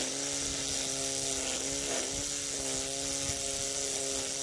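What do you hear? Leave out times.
EGO 56V PowerLoad cordless string trimmer running at a steady high speed, its motor whine and whirring line dipping in pitch now and then as the line bites into grass along the edge.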